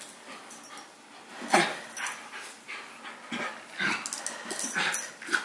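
Two small dogs, a Havanese puppy and a miniature schnauzer, play-fighting: short dog noises come in irregular bursts, the loudest about one and a half seconds in.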